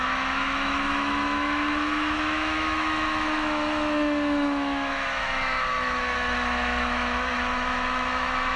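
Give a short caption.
BMW S1000RR's inline-four engine running hard under riding at track speed, its pitch rising and falling smoothly as the throttle is worked through the corners.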